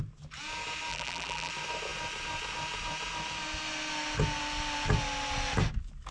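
Cordless screwdriver driving a screw into a plastic electrical box. The motor runs steadily for about five seconds, with two sharp knocks near the end, then stops.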